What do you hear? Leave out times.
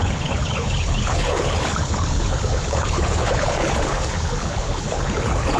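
Shallow river water splashing and swirling around a person's legs as he wades and guides a canoe against the current.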